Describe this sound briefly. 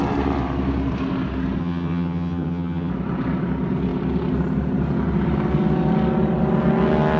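Engines of a formation of aerobatic airshow aircraft flying overhead.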